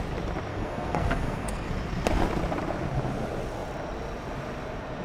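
Longboard wheels rolling over paving slabs and tarmac, a steady rumble with a sharp knock at the start and a few sharp clicks about two seconds in. Wind buffets the microphone.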